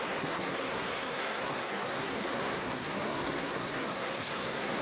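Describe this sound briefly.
Freight train of tank cars rolling past close by.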